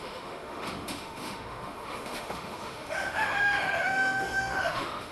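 One long farm-animal call, held at a fairly steady pitch for nearly two seconds, starting about two and a half seconds in.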